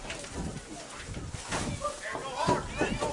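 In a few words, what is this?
crowd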